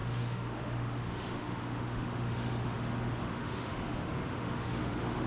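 A steady low mechanical hum, with a soft scuffing footstep on a gritty dirt floor about once a second.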